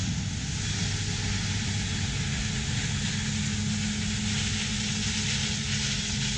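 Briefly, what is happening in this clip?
A Versatile RT520 combine harvesting corn, a loud, steady rush of engine and threshing machinery.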